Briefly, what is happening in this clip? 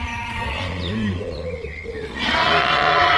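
Animals bleating.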